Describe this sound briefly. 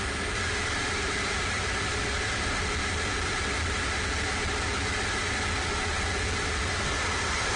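Steady roar of a radio-controlled turbine jet in flight, heard from a camera on board the model: engine noise and rushing air with a steady high whine.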